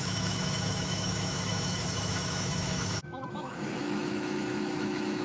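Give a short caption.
Band saw running as its blade cuts slowly through a golf ball clamped in its vise: a steady machine hum with a regular low throb.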